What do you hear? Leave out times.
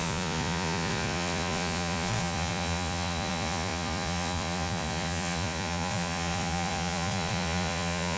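Fire tanker truck's engine running steadily to drive its water pump, with a constant hiss of water from the roof-mounted deck gun spraying a high arc.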